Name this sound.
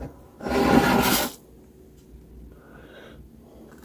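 camp stove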